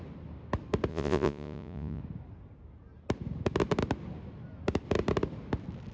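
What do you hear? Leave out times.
Fireworks display.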